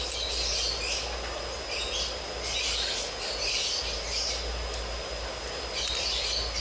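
Birds chirping faintly in short repeated bursts over a low steady hum, with a few light clicks.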